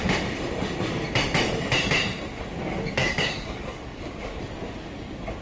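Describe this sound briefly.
E233-series electric train pulling away.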